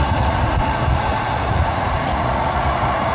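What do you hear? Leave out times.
Diesel engine of a John Deere tractor running steadily as it pulls a loaded grain trailer.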